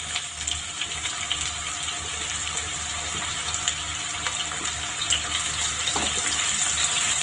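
Sliced onions sizzling in hot oil with cumin seeds in a kadhai: a steady hiss with small crackles. Near the end a spatula stirs through them.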